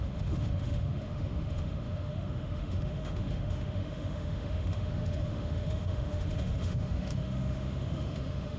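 Car driving along a road, heard from inside the cabin: a steady low rumble of engine and tyres, with a few light clicks.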